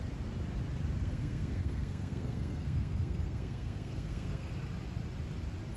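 Steady low rumble of outdoor urban background noise, with no distinct events standing out.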